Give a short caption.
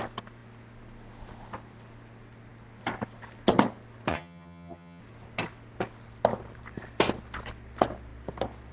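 Quad roller skates on a hard floor: irregular clacks and thumps as the skaters step, stomp and land.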